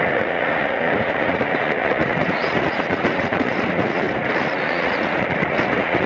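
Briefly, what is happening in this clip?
A BMW F700GS motorcycle under way, heard from a camera mounted on the bike: a loud, steady rush of wind and road noise with the engine mixed in.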